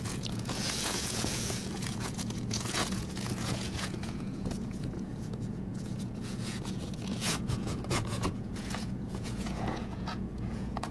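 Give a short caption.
Foil trading-card pack wrappers crinkling and rustling in the hands as packs are torn open and handled, in irregular bursts.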